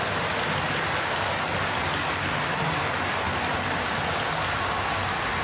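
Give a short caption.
Model freight train running on the layout: a steady whir of the locomotive's electric motor and the wheels rolling on the track.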